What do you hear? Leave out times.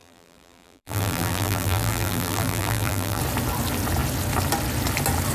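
Moringa leaves boiling in water in a stainless saucepan.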